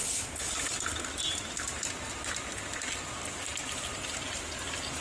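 Soda being poured from a plastic bottle into a glass of juice over crushed ice, fizzing faintly with many tiny crackles.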